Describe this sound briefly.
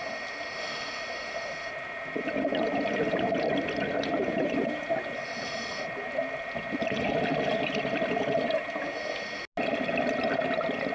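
A scuba diver breathing through a regulator as heard by an underwater camera.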